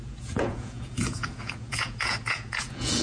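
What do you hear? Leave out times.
Small plastic clicks, taps and scrapes from handling nail-stamping tools: a jelly stamper, a polish bottle and swatch discs.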